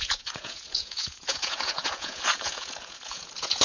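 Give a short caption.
Plastic packaging bags crinkling as they are handled, with scattered small clicks and taps.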